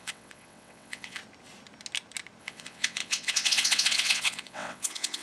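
Quick scratchy strokes of hand-sanding a carved lure body with a folded sanding disc, with scattered light clicks from handling. The strokes come thick and fast from about three seconds in for a second and a half, the loudest part.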